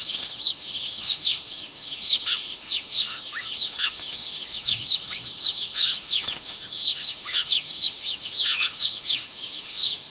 Lisburn, Reino Unido - Derriaghy Dawn-03
Field Recordings taken during the sunrising of June the 22nd on a rural area around Derriaghy, Northern Ireland
Zoom H2n on XY
Lisburn, UK, 22 June 2014